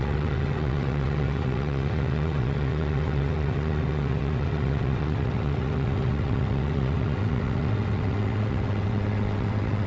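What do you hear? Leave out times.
A Scania N113DRB double-decker bus's engine and driveline heard from inside the bus. It runs steadily at cruising speed.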